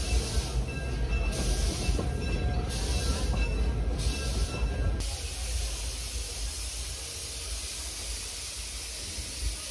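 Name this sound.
steam locomotive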